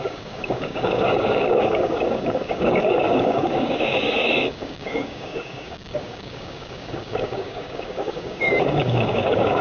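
Scuba diver breathing through a regulator, heard through the camera housing underwater: a long rush of exhaled bubbles for several seconds, ending in a brief high hiss, then a quieter pause before the next exhale begins near the end.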